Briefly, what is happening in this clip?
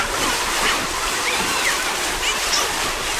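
Pond water churned and splashed by a crowd of people wading through it and plunging bamboo fish traps, a steady wash of sloshing water.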